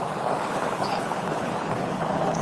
LA, USA - CicadaBirdDay
We spotted a white ibis and parked on Rookery Road for a couple of minutes. I recorded two moments on my cell phone during this time outside.
Breaux Bridge, LA, USA